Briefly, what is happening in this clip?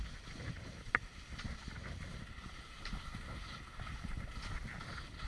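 Skis running over hard, rutted glacier snow, a steady scraping hiss.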